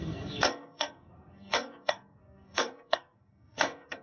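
Hammer blows on the flywheel hub of a 1957 Briggs & Stratton model 14 engine, knocking the cast-iron flywheel loose from the crankshaft. There are five sharp metallic strikes about a second apart, each with a lighter bounce just after it and a brief ring.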